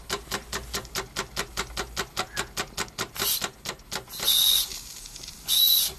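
Wilesco D6 toy steam engine's single cylinder ticking over in an even beat of about six strokes a second, which dies away; then a few short, shrill blasts of its boiler steam whistle, the loudest sounds.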